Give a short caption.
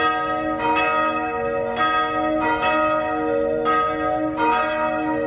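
Church bells ringing the evening bell.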